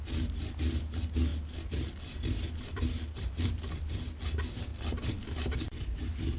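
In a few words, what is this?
rasping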